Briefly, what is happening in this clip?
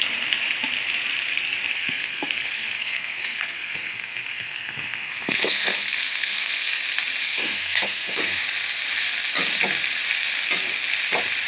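Chopped vegetables sizzling in hot oil in a kadai.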